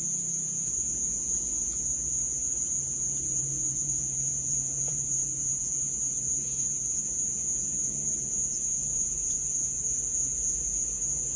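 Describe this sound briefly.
A steady, high-pitched chorus of insects chirring, with a low steady hum underneath.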